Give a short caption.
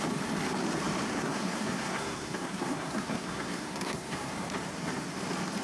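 Dog sled runners sliding steadily over snow as the team pulls, with scattered light clicks and knocks.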